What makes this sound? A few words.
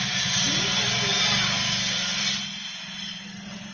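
motor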